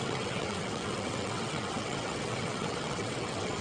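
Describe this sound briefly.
Steady rushing of water pouring over a dam spillway and through rapids.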